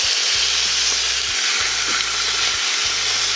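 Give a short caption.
Marinated chicken sizzling as the pieces are laid into a hot stainless steel multi-cooker pot on its sear setting.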